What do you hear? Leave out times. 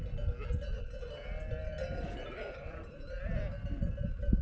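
A flock of sheep bleating, several wavering calls overlapping.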